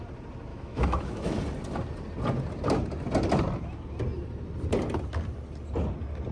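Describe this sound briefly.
Garbage truck's Curotto-Can automated arm grabbing a wheeled trash cart, lifting it and tipping it into the carry can, with a string of sharp clanks and bangs of plastic and metal over the truck's steady engine hum.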